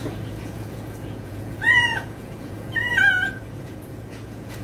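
A kitten meowing twice during a bath, two short arched cries about a second apart, the second one dropping in pitch at its end.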